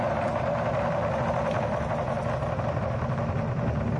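A row of large barrel drums beaten together by a drum troupe in a fast, continuous roll, a dense steady rumble of rapid strokes.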